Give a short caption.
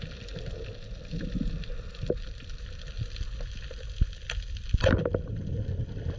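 Underwater sound.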